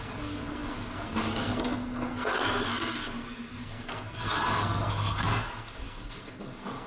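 Handling noises at a kitchen window: a few scraping, sliding sweeps of a sliding window frame and things being touched, then a sharp click about five seconds in.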